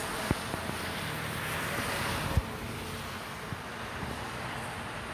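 Wind rushing over the microphone as a steady hiss, with a couple of short sharp knocks, about one second and two and a half seconds in.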